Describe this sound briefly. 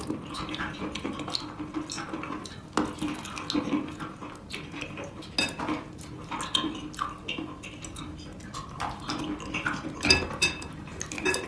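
Biting and chewing wet chalk: a continuous, irregular stream of sharp crunches and crackles as the soaked chalk breaks up.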